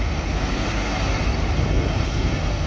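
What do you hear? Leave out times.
Porsche Cayenne's engine running steadily while the SUV is stuck in deep soft sand.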